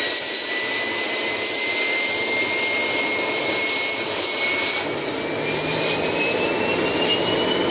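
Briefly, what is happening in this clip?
Northrop F-5E Tiger II's twin J85 turbojets starting on external air and spooling up.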